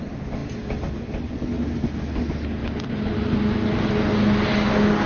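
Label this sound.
passenger train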